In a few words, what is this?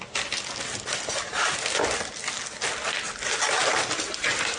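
packaging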